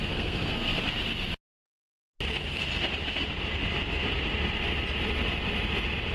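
Steady rumble and hiss of a long-reach demolition excavator working on a collapsing building, its heavy engine running. The sound drops out twice into dead silence, about one and a half seconds in and near the end.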